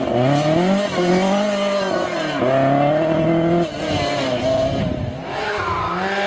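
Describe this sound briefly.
Lancia 037 rally cars passing one after another, each supercharged four-cylinder engine revving hard. The pitch climbs, drops and climbs again over and over through gear changes and lifts.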